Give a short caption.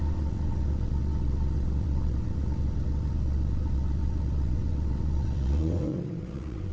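BMW E46 sedan's M54 straight-six running through a quad-tip M3-style exhaust.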